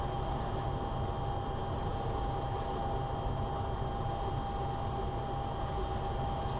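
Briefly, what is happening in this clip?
Cab noise of a Bulgarian class 45 electric locomotive running at speed.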